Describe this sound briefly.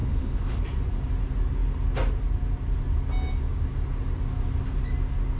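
Double-decker bus running, heard from inside on the upper deck.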